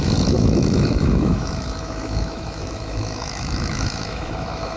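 Ford tractor's engine running steadily under load as it drags a leveling implement through a wet paddy field, a low rumble that is louder in the first second and a half and then settles to an even drone.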